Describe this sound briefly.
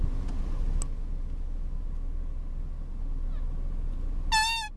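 Steady low outdoor rumble.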